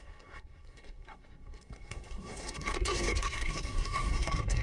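A vehicle's low rumble with a rough scraping noise that grows louder from about halfway through.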